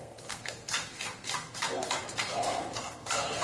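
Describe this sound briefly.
Irregular knocking and clattering of hand assembly work on steel-framed prefab wall panels.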